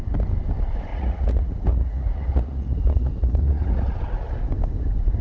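Wind buffeting the microphone over a deep, low vehicle rumble, with a few short knocks scattered through it.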